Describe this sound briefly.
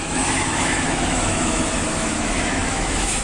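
A steady, loud rumbling noise with no clear pitch or rhythm.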